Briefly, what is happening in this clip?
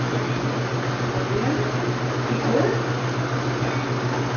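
35mm carbon-arc film projector running: a steady low hum with a fast, even flutter from the mechanism.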